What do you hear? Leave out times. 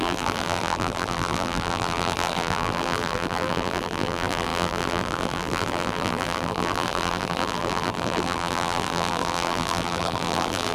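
Steady rush of sea water along the bow of a moving boat, with wind buffeting the microphone.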